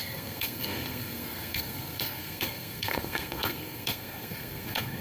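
A bolo knife chopping at a thin bamboo pole propped on a rock: about a dozen sharp knocks at an uneven pace of roughly two a second, with brief pauses between runs of strokes.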